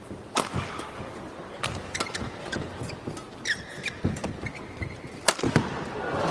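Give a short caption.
Badminton rallies: racquets strike the shuttlecock in sharp, irregular cracks.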